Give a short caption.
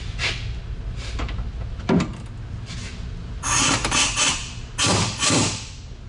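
Metal tools clanking and rattling in short bursts while a bolt is fitted by a vehicle's rear differential, over a steady low hum.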